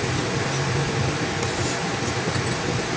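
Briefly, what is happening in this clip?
Chinese cleaver chopping spring onions on a thick wooden chopping block: irregular light knocks of the blade striking the wood, over a steady low hum.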